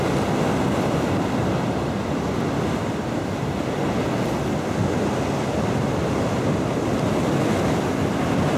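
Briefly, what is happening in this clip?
Rough sea breaking and surging against a stone seawall.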